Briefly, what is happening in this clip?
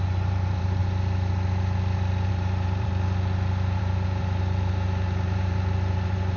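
Tigercat tracked feller buncher's diesel engine running steadily at raised speed.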